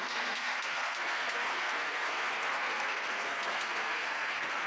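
An audience applauding: dense, steady clapping.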